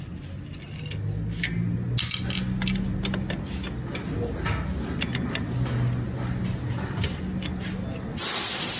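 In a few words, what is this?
socket wrench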